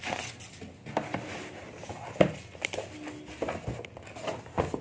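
Handling noise as a paper textbook and notebook are shifted on a clipboard: soft rustles and scattered light taps and clicks, the sharpest about two and a half seconds in.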